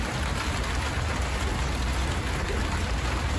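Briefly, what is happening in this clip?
Steady rain falling on broad monstera leaves, an even hiss with single drops ticking now and then, over a low steady rumble.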